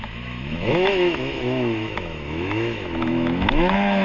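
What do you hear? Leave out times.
Stunt motorcycle engine revving up and down as it is ridden.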